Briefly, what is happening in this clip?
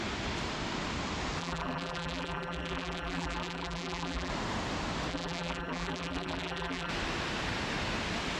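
Steady, unbroken rushing of a waterfall and its river.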